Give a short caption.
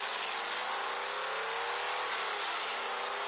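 RC scale truck's electric motor and geared drivetrain whining as it drives through mud, the pitch climbing with each burst of throttle and easing back between them.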